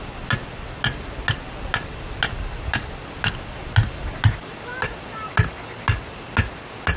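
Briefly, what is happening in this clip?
A thin stake being tapped down into the pebbly shallows of a riverbank, making sharp knocks.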